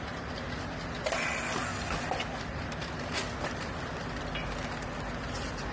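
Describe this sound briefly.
Steady hum of a hydraulic clothes baler's power unit running.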